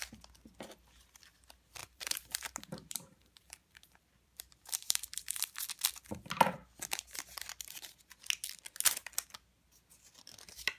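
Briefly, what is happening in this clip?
Scissors cutting open a foil Pokémon booster pack, the foil wrapper crinkling and rustling in irregular bursts as the pack is handled and the cards are pulled out.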